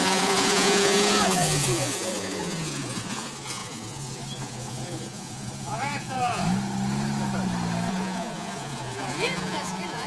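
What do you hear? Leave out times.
4x4 off-road vehicle engine revving hard in two long bursts, its pitch climbing and falling under load, with a loud rushing noise over each burst, as on a steep off-road climb. In between it runs lower and quieter.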